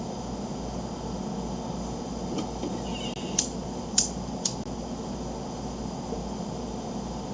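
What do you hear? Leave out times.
Steady hiss and low hum of room and microphone noise.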